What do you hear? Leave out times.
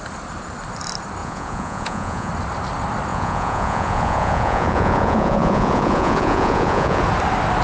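A road vehicle approaching, a rush of tyre and engine noise that grows steadily louder.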